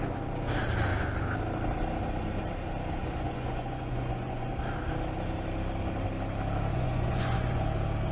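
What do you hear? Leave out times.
Motorcycle engine running at steady low revs, with road and wind noise from the moving bike.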